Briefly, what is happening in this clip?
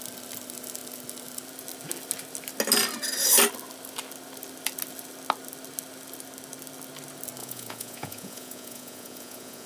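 Kuku sabzi (herb and egg omelette) frying in oil in a non-stick pan: steady sizzling with scattered clicks and scrapes of a spatula against the pan as the pieces are turned.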